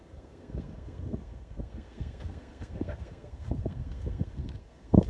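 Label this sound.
wind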